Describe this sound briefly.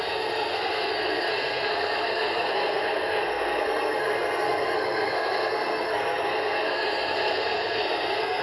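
Huina 583 radio-controlled wheel loader running.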